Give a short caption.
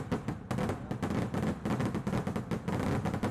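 Fireworks: a dense, very loud barrage of festival rockets and firecrackers going off, bangs and cracks so rapid that they run together without a break.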